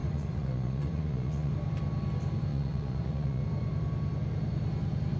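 Helicopter rotor: a steady, rapid low chopping that starts just after a momentary silence at the start.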